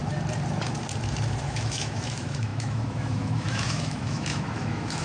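Plastic snack wrappers crinkling and crackling in irregular bursts as they are handled and cut for stuffing into ecobricks, over a steady low hum.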